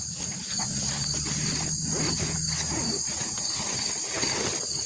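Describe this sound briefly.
Insects chirring steadily in the grass, a continuous high-pitched trill.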